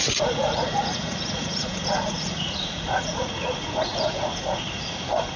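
A brief rustling and handling noise at the very start. This gives way to a faint, quiet outdoor background with scattered short calls from distant animals, a few a second at most.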